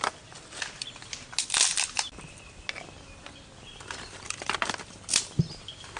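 Dry sticks and kindling cracking and knocking as they are laid on a small wood fire. A few sharp snaps stand apart, the loudest cluster about two seconds in.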